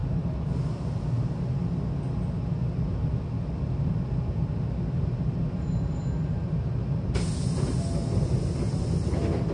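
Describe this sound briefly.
Commuter train's sliding double doors closing.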